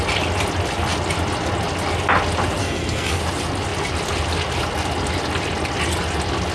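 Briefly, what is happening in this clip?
Thick curry gravy simmering in a nonstick pan while a wooden spatula stirs it, over a low steady hum.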